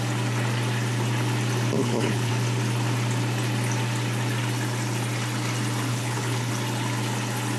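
Turtle tank's aquarium filter running: a steady low hum with a constant wash of trickling water. A short sound stands out about two seconds in.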